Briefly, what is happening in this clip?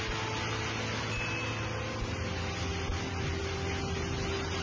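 Strong storm wind and heavy rain, a steady rushing noise that does not let up.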